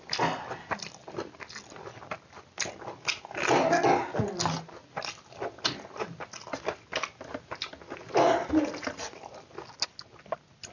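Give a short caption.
Close-miked eating: a person chewing and biting mouthfuls of fried rice and saucy Manchurian, a steady run of short wet clicks and smacks. Two louder, longer bursts come in the later part.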